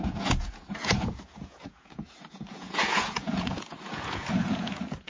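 Cardboard scraping and rubbing against cardboard as a long cardboard sleeve is slid and lifted out of a packed shipping box, with a few light knocks.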